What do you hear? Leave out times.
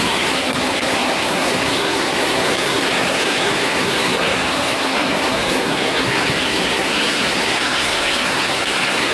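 Steady rain falling and hissing on surfaces, with a few sharp taps of drops.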